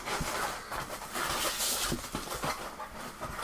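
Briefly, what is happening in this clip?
Hands rummaging in foam packing inside a cardboard box: irregular rustling and scraping.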